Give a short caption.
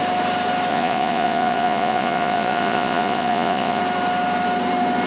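A train's mechanical whine at the platform.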